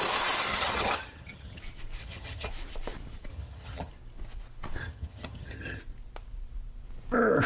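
A rushing hiss that cuts off about a second in, followed by scattered light clicks and knocks, and a louder short scrape near the end.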